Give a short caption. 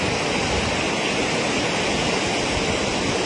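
Floodwater rushing past in a fast, steady torrent, heard as a continuous rushing noise.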